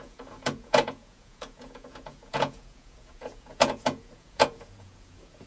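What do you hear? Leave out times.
Irregular sharp metal clicks and taps as a hand tool works a small part into place at a lawnmower engine's carburettor, a dozen or so with a few louder knocks.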